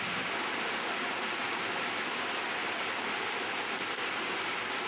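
Steady rushing noise with one sharp click near the end.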